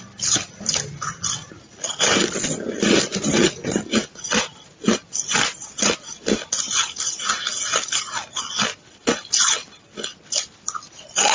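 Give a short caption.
Hard, frosty shaved ice being bitten and chewed close to the mouth: a rapid, uneven run of sharp crunches and crackles.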